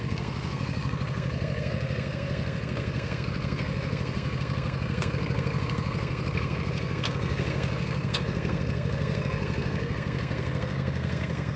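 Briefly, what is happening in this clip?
Single-cylinder diesel engine of a Kubota two-wheel walking tractor running steadily while the tractor pulls a disc plough through grass.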